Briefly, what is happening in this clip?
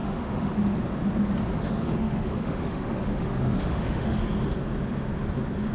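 Steady low rumbling noise of riding a bicycle through city streets: wind on the microphone and road and traffic noise, with a few faint clicks.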